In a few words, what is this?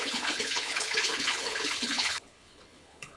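water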